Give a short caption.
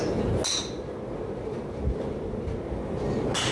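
Golf driver striking a teed ball.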